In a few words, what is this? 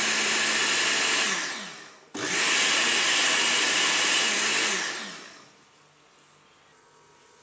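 blender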